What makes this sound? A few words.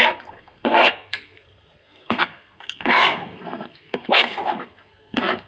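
fork on plate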